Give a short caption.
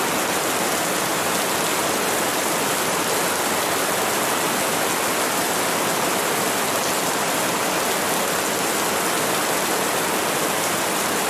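Steady rain falling, an even, unbroken hiss with no thunder.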